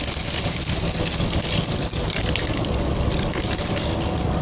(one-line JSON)
{"title": "Quartier du Biéreau, Ottignies-Louvain-la-Neuve, Belgique - The sacred stone", "date": "2016-09-10 10:30:00", "description": "In 1968, french speaking students were fired from the Leuven university, a dutch speaking university. Problems were so important, the autorities made a completely new city, called \"The New Leuven\", which is said in french Louvain-La-Neuve. Today, it's an enormous french speaking university and quite big city ; you can see it with the Google Map, it's huge ! During this difficult perdiod, students stole one cobblestone in Leuven and put it in concrete, here in Louvain-La-Neuve, as we are here in the very first place built in the city. It's a symbol, the old stone from Leuven for a new city in Louvain-La-Neuve. This stone is traditionnaly called the Sacred Stone. As I cover as much as I can the Louvain-La-Neuve city in an aporee sound map, it was important for me to speak about this lonely stone. Today exceptionnaly, wind was blowing in vortex, leading dead leaves. In other times, this place called Sainte-Barbe, is extraordinary quiet. So, here is my sound of the Sacred Stone.", "latitude": "50.67", "longitude": "4.62", "altitude": "140", "timezone": "Europe/Brussels"}